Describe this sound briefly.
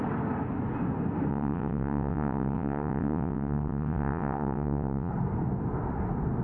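Airbus A330 twin-engine jet airliner at takeoff thrust, running down the runway and climbing out.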